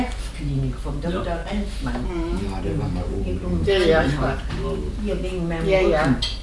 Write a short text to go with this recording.
conversations of older women in the afternoon, project: : resonanzen - neanderland - social ambiences/ listen to the people - in & outdoor nearfield recordings